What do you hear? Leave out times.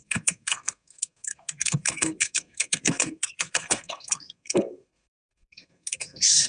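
Typing on a computer keyboard: runs of quick keystroke clicks broken by short pauses.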